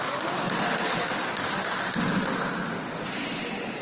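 Scattered light taps on a hardwood handball court with low voices, the sounds echoing between the court's walls.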